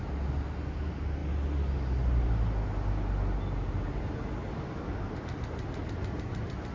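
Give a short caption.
Steady urban traffic noise.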